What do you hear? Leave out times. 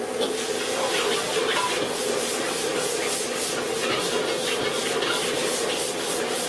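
Fried rice being stir-fried in a wok over a high gas flame.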